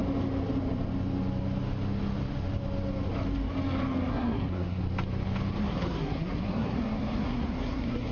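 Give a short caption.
Audi B5 S4's twin-turbo V6 heard from inside the cabin while lapping a race track, the engine note repeatedly rising under acceleration and falling as the car slows, over steady road and tyre noise.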